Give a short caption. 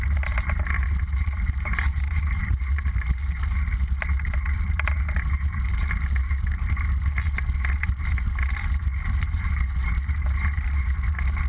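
Wind rumbling loudly on the camera microphone as a mountain bike rolls fast down a dirt and gravel fire road, with scattered small clicks and rattles from the bike over the rough surface.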